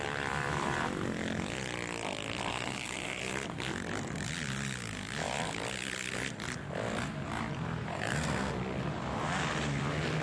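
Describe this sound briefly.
Several racing quad bikes' engines revving hard, the pitch climbing and dropping again and again with the throttle as the quads ride by over the dirt track.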